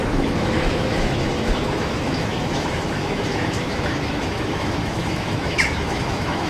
Sound effects > Natural elements and explosions
250629 Albi Rue Rinaldi pontvieux - underground water - Mke600
Subject : Recording a closed Culvert Date YMD : 2025 June 29 Sunday Morning (07h30-08h30) Location : Albi 81000 Tarn Occitanie France. Sennheiser MKE600 with stock windcover P48, no filter. Weather : Sunny no wind/cloud. Processing : Trimmed in Audacity. Notes : There’s “Pause Guitare” being installed. So you may hear construction work in the background. Tips : With the handheld nature of it all. You may want to add a HPF even if only 30-40hz.
2025, closed, 81000, Sunday, Shotgun-mic, MKE600, Early-morning, June, underground, Albi, Occitanie, France, Outdoor, Hypercardioid, Morning, water, stream, Culvert, City, Tarn